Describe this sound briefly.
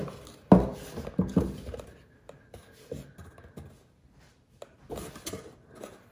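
Cardboard shipping box being handled by hand: flaps folded back and rustled, and a boxed item slid out and set down, with irregular scrapes and dull knocks that come and go.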